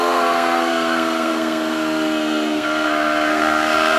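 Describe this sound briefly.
Racing motorcycle engine running at high revs on track, heard from an onboard camera with wind rush.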